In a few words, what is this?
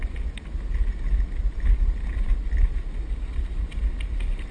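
wind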